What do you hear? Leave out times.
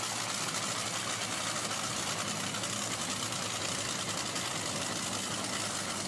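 Top Fuel dragster's supercharged nitromethane V8 running steadily.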